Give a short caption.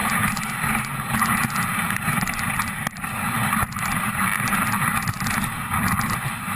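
Dog sled moving over snow: a steady rushing of the runners on the snow, mixed with wind on the microphone.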